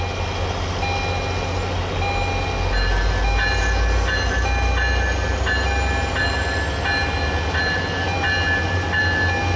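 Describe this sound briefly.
Commuter-train diesel locomotive approaching and passing close by.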